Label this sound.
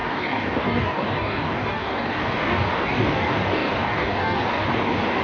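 train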